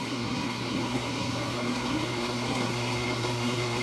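Ammco 7000 disc brake lathe running: a steady electric motor and gearbox hum with a thin high whine, slowly growing a little louder.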